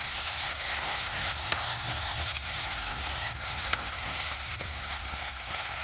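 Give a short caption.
Onion and tomato pieces sizzling in hot mustard oil in a wok while a spatula stirs through them.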